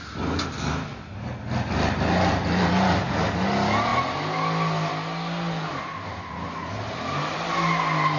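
Mercedes-AMG C63's twin-turbo V8 revving up and down as its rear tyres spin and squeal in a burnout.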